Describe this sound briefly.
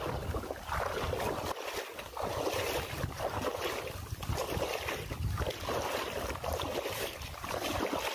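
Wind buffeting the microphone over repeated splashing from a hooked snakehead thrashing at the water's surface.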